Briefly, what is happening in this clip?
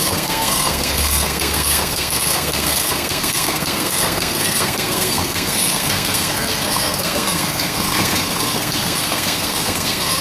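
Box folding machine running.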